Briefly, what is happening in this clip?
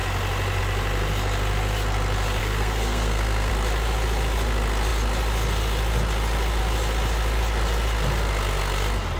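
Massey Ferguson 50E backhoe loader's engine running as the machine works a dirt slope with its front bucket. The engine note shifts up and down several times.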